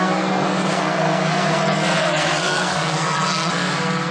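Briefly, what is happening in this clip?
Several banger racing cars' engines running hard as the cars lap the track, overlapping engine notes rising and falling in pitch as cars pass.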